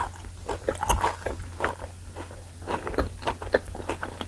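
Close-miked chewing of chocolate, faint: many small irregular crunches and mouth clicks.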